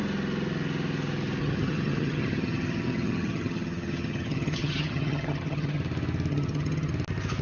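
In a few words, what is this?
motorcycle engine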